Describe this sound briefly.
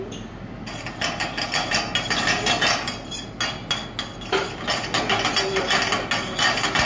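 Metal ladle scraping and clattering rapidly against a steel frying pan, stirring chopped garlic in hot oil.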